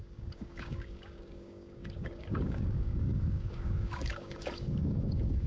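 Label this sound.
wind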